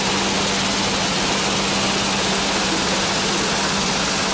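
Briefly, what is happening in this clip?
Nut chopping machine and its vibrating grading screens running steadily: an unchanging motor hum under a broad hiss and rattle of chopped nut pieces shaking across the screens.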